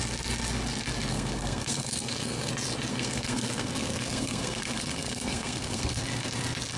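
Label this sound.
fire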